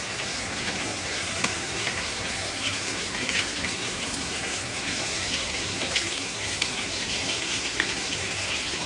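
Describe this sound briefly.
Chunks of pork sizzling in hot oil in a frying pan: a steady, dense crackle of tiny spattering pops.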